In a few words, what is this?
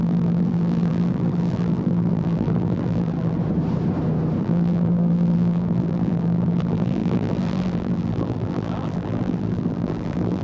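jet ski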